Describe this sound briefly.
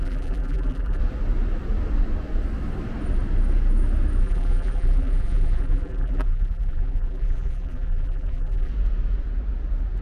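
Steady low rumble of a car moving slowly through an underground parking garage.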